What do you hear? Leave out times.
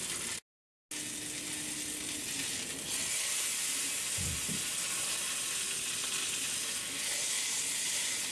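Swordfish skin searing in hot oil in a stainless steel pan: a steady frying sizzle, the skin being crisped at medium heat.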